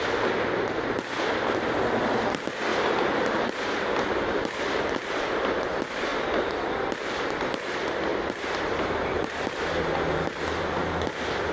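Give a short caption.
Fireworks display.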